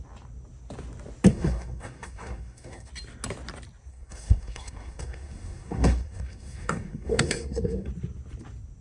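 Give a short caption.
Handling noise of tube-amp kit parts, likely the transformers being picked up and set down on the bench: irregular knocks, clicks and light rattles.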